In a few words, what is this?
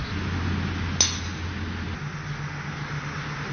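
air horn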